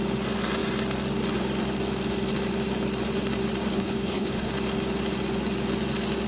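Stick welding with a 6010 electrode on unground galvanized steel: a steady crackling arc with a constant low hum beneath it.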